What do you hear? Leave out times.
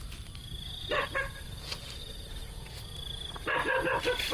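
Short animal calls repeated every so often, each brief.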